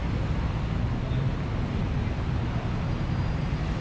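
Steady city street traffic: cars and buses running on the road alongside.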